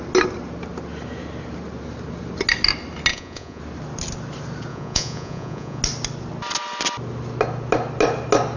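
Irregular, sharp metallic clinks and clicks of a socket and extension bar on the connecting-rod cap nuts of a Jeep 4.0 L inline-six's bottom end, as the rod caps are loosened. A short ringing clink comes about six and a half seconds in, and three quick clinks near the end.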